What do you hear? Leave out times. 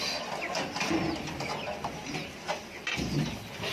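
Scattered light clicks and scrapes of thick steel wire being worked and twisted at the edge of a corrugated metal roof, with a few short, low bird calls in the background.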